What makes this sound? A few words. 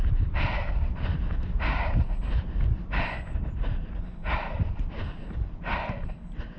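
breathing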